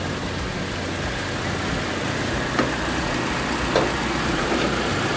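Toyota Kijang Innova petrol engine idling steadily and smoothly, with a couple of light clicks as the bonnet is raised and propped about two and a half and three and a half seconds in.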